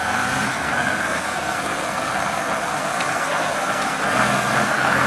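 Off-road Mercedes G-Class 4x4's engine idling steadily, getting a little louder about four seconds in.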